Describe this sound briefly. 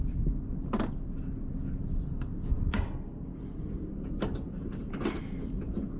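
A hinged plastic box on a Shacman truck chassis being swung and handled, giving several separate sharp clicks and knocks of plastic and its metal mounts, over a steady low hum.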